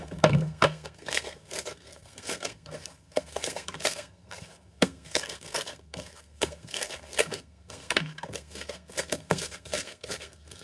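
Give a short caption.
Hands squeezing and kneading slime: a dense run of sticky clicks, pops and crackles.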